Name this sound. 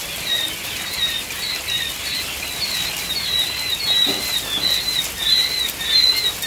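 quail chicks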